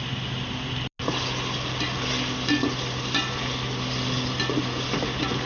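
Chicken pieces and sliced onions sizzling in hot mustard oil in a metal pot while being stirred and browned with a slotted spatula, which scrapes and clicks against the pot a few times. The sound cuts out briefly about half a second in.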